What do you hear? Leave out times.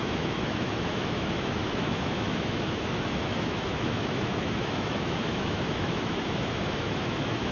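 A short, wide waterfall pouring over rock ledges into a pool, a steady, unbroken rush of water.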